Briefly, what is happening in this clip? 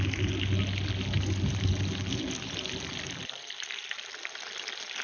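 Fish steaks frying in hot oil in a pan: a steady sizzle with fine crackling.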